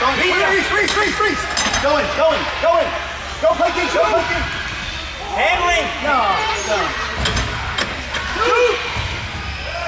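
Several voices of players and spectators calling out over one another in a large indoor soccer hall. A few sharp thuds of the ball come through, two of them close together near the end.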